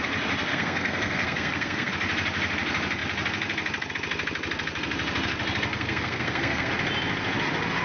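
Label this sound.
vehicle engine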